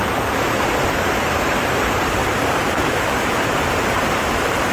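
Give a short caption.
Shallow rocky river flowing over stones: a steady, even rush of running water.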